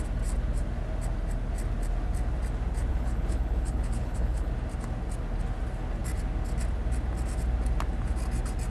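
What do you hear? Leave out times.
A pen scratching on a painted brick wall in many short strokes as a signature is written by hand; the rough brick makes it a little hard to write.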